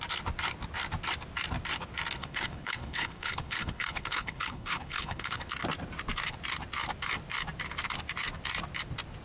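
MagLula AR15-M16 speed loader clicking rapidly as its lever is rocked back and forth and rifle cartridges are dropped one at a time into a Magpul Gen M3 30-round magazine. Sharp clicks, several a second, without a break.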